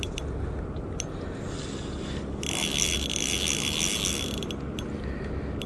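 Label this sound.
fishing reel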